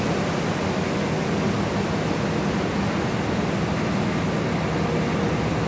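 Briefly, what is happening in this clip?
Steady low drone of bus diesel engines running on a ferry's enclosed steel car deck.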